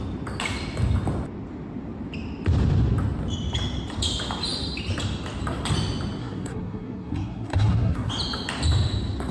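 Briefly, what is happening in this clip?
Table tennis rally: the plastic ball knocking off rackets and the table at irregular intervals, with short squeaks of sports shoes on the hall floor between the strokes.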